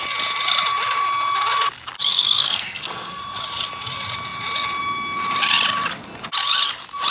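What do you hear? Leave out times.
HBX Transit RC crawler's electric motor and gearbox whining steadily, cutting out and coming back again and again as the throttle is worked, with short scrabbling bursts from its tires on dirt and leaves.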